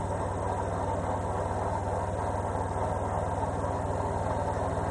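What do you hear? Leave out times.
Indesit front-loading washing machine running its final spin and drain: a steady running sound over a low hum, holding level throughout.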